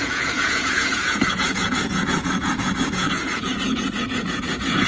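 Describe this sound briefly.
A flat lapping plate rubbed back and forth over a wet whetstone to flatten its face.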